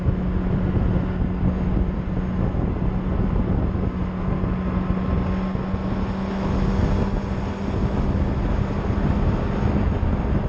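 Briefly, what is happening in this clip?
Motorcycle engine running at a steady cruising speed, its note rising slowly, under heavy wind noise on the microphone.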